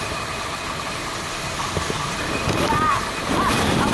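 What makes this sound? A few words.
snow scraping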